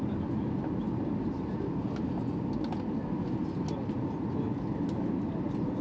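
Steady cabin noise of a jet airliner on its landing approach: the engines and rushing airflow heard from inside the cabin, an even low hum with a few faint clicks.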